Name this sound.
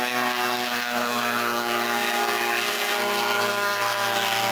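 gyroplane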